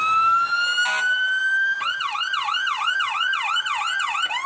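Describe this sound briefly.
Fire apparatus sirens: short rising whoops.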